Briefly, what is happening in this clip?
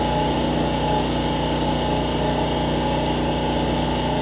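A machine running steadily, a constant hum made of several fixed tones, with a few faint ticks.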